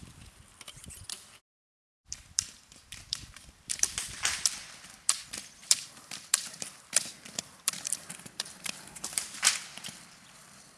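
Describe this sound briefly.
Roller-ski poles striking asphalt: a quick, irregular run of sharp clicks from the pole tips as skiers push along.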